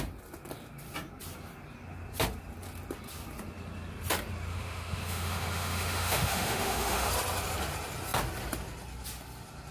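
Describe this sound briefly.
Mortar flung from a mason's trowel slapping onto a concrete-block wall.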